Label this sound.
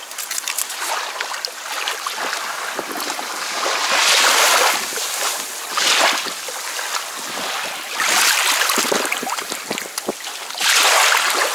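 water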